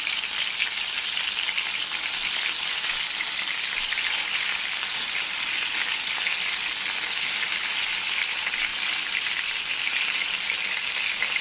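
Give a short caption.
Cubes of fresh pork sizzling steadily in hot oil in a frying pan, searing to a golden-brown crust.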